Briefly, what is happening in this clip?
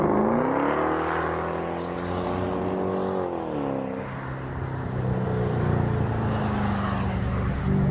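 Mercedes-Benz CL coupé's engine pulling hard away from the corner.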